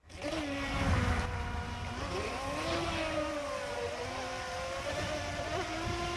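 Two electric radio-controlled speedboats running at speed, their brushless motors whining, one a TP2935 5500 kV. The pitches rise and fall as the boats turn, over a steady hiss.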